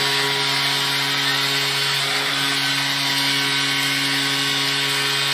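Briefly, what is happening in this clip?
Arena crowd cheering just after a home-team goal, with a steady low goal horn held throughout.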